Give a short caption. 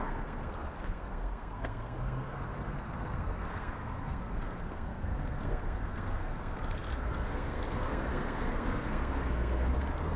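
Road traffic heard from a moving bicycle.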